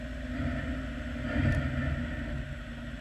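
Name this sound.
Jeep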